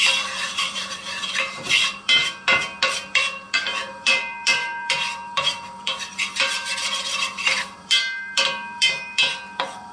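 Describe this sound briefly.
Wooden spatula stirring dry parsley and basil around a hot pan.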